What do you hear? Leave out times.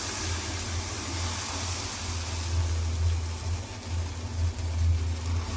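Vermicelli dosa batter sizzling steadily on a hot dosa pan as it is ladled on and spread out, an even hiss with a low hum underneath.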